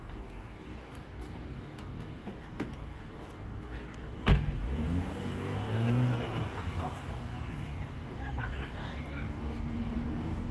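Steady low rumble of wind and traffic in an open-air parking lot, with a single loud thud about four seconds in and low voices after it.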